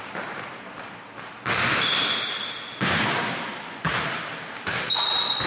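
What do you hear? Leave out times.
Basketball shooting drill on a hardwood court.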